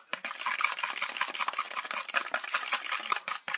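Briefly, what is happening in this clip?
Egg and milk being beaten with a metal spoon in a plastic container: fast, continuous clicking and scraping of the spoon against the sides and bottom, stopping for an instant a few times.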